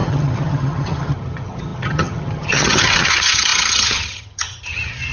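Cordless impact wrench hammering for about a second and a half as it undoes the pinion nut on a Ford 8.8 rear axle's yoke. A click and a short high whine follow near the end.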